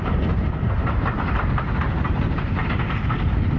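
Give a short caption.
Bulleid West Country class 4-6-2 steam locomotive no.34070 Manston working hard with a train, its exhaust a heavy, steady low rumble.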